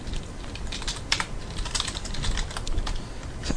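Typing on a computer keyboard: a few faint, irregular keystroke clicks as a short line of text is entered in a text editor.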